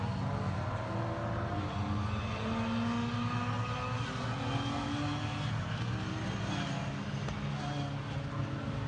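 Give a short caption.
A pack of race car engines running hard as the cars stream through a corner and past, several engine notes overlapping and rising and falling in pitch.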